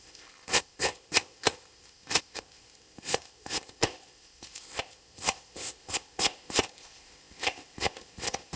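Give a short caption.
Hobby-knife blade slicing through packed kinetic sand.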